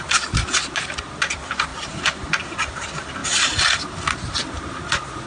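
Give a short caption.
Irregular sharp clicks and taps of a plastic CD jewel case being handled.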